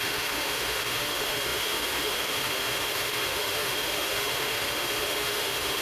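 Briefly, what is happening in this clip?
Smoothie-maker blender motor running steadily with a whine, spinning dry ogbono seeds in red oil. There is too little oil for the seeds to go around and blend smoothly.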